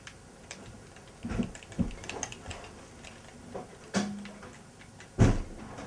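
A few scattered knocks and light clicks, with one much louder thump about five seconds in.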